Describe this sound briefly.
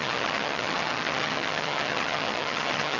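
Upper Whitewater Falls, a tall multi-tiered cascade, pouring with a steady, unbroken rush of falling water.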